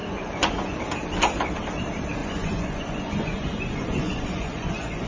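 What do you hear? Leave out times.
Indian Railways passenger train rolling slowly into a platform, heard from aboard.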